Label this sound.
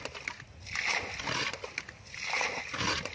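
bucket splash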